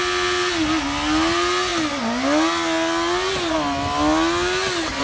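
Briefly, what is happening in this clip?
Kawasaki Ninja ZX-6R 636 inline-four sport bike engine held at high revs during a burnout on grass, its note dipping briefly and climbing back several times as the rear tyre spins and smokes.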